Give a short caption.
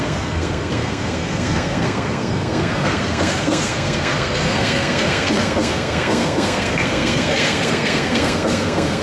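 Freight train of container flat wagons and sliding-wall boxcars rolling past close by in a steady, unbroken run, wheels clattering over the rails.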